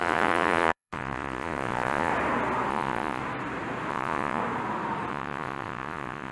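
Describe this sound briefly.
Outdoor road sound in several cut-together shots.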